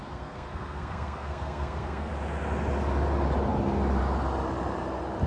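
Engines of a low-flying firefighting aircraft passing over the sea, swelling to a peak two and a half to three and a half seconds in and then fading, with wind rumbling on the microphone.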